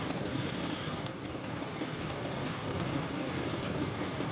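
Motor scooter engines running in a steady, rumbling drone.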